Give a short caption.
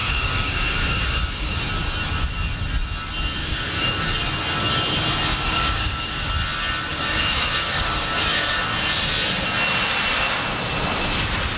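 Airbus A320's twin jet engines at takeoff thrust during the takeoff roll, growing louder as the aircraft nears.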